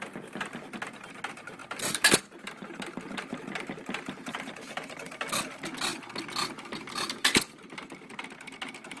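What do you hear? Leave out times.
Antique 2½ hp Empire hopper-cooled stationary gas engine running with a fast mechanical clatter.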